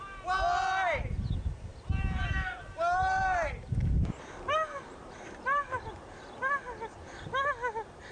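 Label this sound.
human voice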